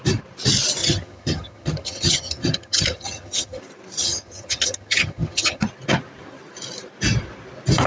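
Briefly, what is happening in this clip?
Masking tape being pulled off its roll, torn and pressed around a steel knife blade. It comes as an irregular run of short rips, crackles and light knocks.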